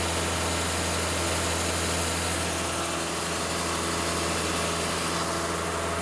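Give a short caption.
Hydraulic portable sawmill's engine running steadily at idle, a constant low hum with no cutting.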